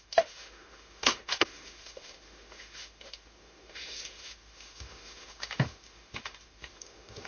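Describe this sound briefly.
Metal spoon clinking and scraping against a plastic cup and a paper-lined mold as thick, partly set cold process soap batter is scooped and dabbed in. The sound is a scatter of sharp, irregular taps over soft scraping.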